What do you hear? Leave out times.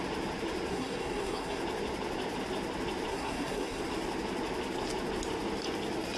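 Steady background hum.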